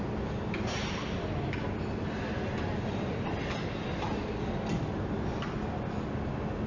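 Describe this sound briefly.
Assembly-line factory ambience.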